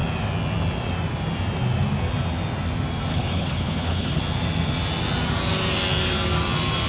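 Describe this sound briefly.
Electric RC model airplane's motor and propeller whining in flight overhead. The high whine swells and fades as the plane passes.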